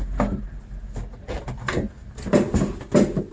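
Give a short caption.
Rusty steel snowmobile muffler being worked into place by hand.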